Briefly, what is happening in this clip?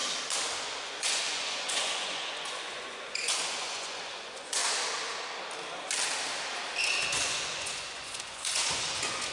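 Badminton rackets striking a shuttlecock in a doubles rally.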